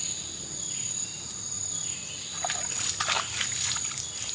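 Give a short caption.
Insects shrilling steadily in riverside grass, with a chirp repeating in a regular rhythm over a low hum.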